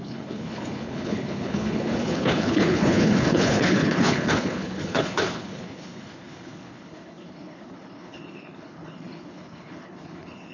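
1940s PCC streetcar rolling past, a rumble that builds and then fades, with a string of sharp clicks from its wheels over the track as it goes by.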